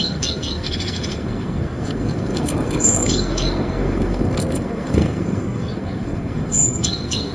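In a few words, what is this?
blue tit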